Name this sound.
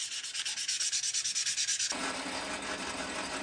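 metalworking tools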